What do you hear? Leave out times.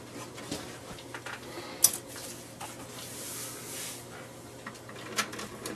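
Electrical wires being handled and twisted together with lineman's pliers and capped with wire nuts: irregular small clicks, scrapes and rustles over a faint steady low hum.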